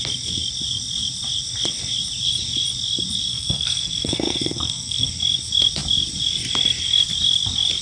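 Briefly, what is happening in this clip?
A steady, pulsing insect chorus of crickets or katydids with the soft, irregular hoofbeats of a Tennessee Walking Horse on dirt.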